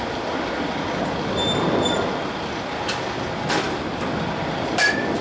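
A slow-pitch softball bat hits a ball near the end with a sharp clack and a short ringing ping. A similar clack and ring comes half a second before it, and a few lighter clacks come a second or two earlier, all over a steady rumbling noise.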